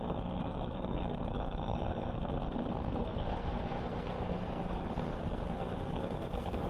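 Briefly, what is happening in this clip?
Jetboat engine running steadily at speed, with water rushing in the wake. The pitch and loudness hold constant throughout.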